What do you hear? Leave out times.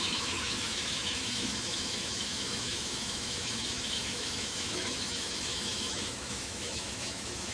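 Kitchen faucet running steadily into the sink while dishes are washed by hand.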